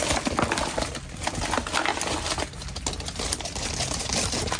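Live gourami, climbing perch and a swamp eel thrashing in a plastic basin, a busy run of wet slaps, flips and splashes over a steady low rumble.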